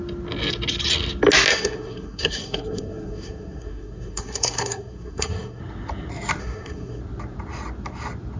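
Small steel watchmaker's-lathe collets clinking and rubbing as they are handled in their wooden case, with a sharp metallic clatter about one and a half seconds in, then scattered light clicks as a collet is fitted into the lathe.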